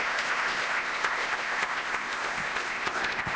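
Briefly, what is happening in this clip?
Audience applauding: a steady round of clapping from a seated crowd.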